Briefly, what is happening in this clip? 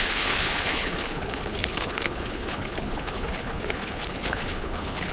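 Floor fountain jets splashing onto wet paving.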